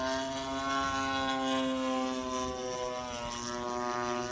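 Engine of a 92-inch AJ Aircraft Laser Z200 RC aerobatic plane, a GP76 turning a 24x9 Falcon propeller, running steadily in flight: a continuous buzzing drone whose pitch wavers slightly.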